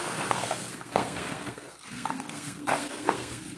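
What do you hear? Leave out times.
Handfuls of dry roasted dirt crumbled by hand and let fall back into a plastic tub: soft hissing pours that come in repeated waves, with small clicks from clumps breaking and landing.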